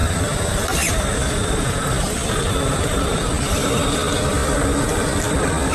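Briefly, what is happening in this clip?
FMS FJ40 scale RC crawler's electric drive whirring faintly as it crawls through long grass, over a steady low rumble.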